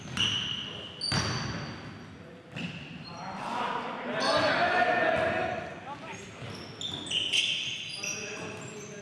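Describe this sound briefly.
Live basketball play in a gymnasium: a basketball bouncing on the hardwood floor with several sharp thuds, sneakers squeaking in short high chirps, and players' voices, all echoing in the large hall.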